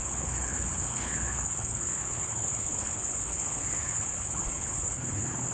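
Steady high-pitched drone of insects in the trees, with a few faint bird calls.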